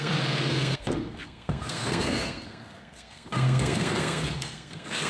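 Heavy air-compressor unit's metal frame being shoved across the truck bed, scraping and grating in three or four pushes of about a second each, with knocks between them.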